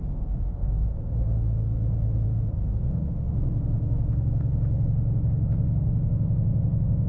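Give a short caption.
Scania P410 truck's diesel engine pulling steadily on the road, over a haze of tyre and road noise.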